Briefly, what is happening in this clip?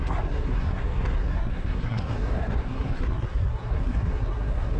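Steady low rumble of wind and riding noise on a bicycle-mounted GoPro's microphone as it rolls along, with brief faint voices of people walking past.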